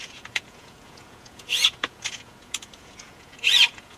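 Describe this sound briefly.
Small metal screws clinking and rattling as they are handled and set down on a plywood sheet.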